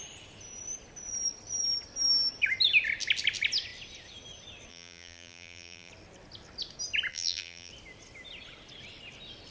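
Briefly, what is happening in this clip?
Songbirds singing.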